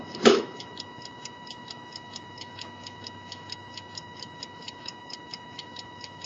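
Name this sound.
clock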